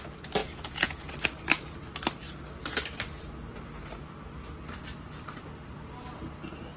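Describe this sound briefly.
Clicks and light clatter of a 2.5-inch laptop hard drive and the metal chassis of an all-in-one PC's drive bay being handled as the drive is lifted out.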